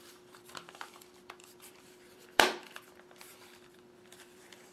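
Plastic back cover of a Texas Instruments TI-30XA calculator being pressed back onto the case by hand: faint handling clicks and rustles, and one sharp loud click about two and a half seconds in as the cover snaps into place.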